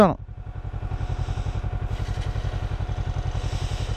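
Motorcycle engine idling, an even, steady low pulse that grows a little louder about a second in.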